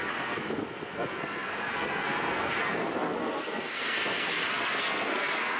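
Highway traffic rushing past close by, with wind buffeting the microphone; a vehicle passes close about four seconds in, swelling the rush.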